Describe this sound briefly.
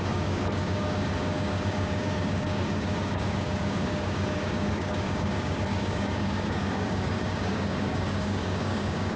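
Antraquip AQ6 hydraulic drum cutter on a Komatsu PC650 excavator boom cutting into shale and medium-hard limestone, over the excavator's engine and hydraulics: a loud, steady, low mechanical noise.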